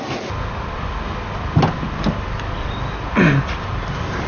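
Low steady rumble from a parked car, with two short knocks about a second and a half apart; the second knock is followed by a brief falling tone.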